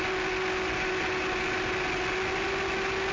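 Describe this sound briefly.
A 5-inch FPV quadcopter's Emax RS2205 2600kV brushless motors and DAL Cyclone 5040 propellers whine steadily in cruise flight, heard through the onboard camera's microphone along with the rush of air. The pitch drifts a little up and down with the throttle.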